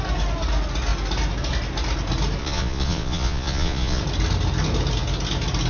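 Steady low rumble of classic car engines idling as a muscle car and a T-bucket hot rod roll slowly past. A falling pitched tone fades out in the first second.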